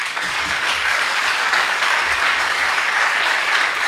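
Lecture-hall audience applauding steadily.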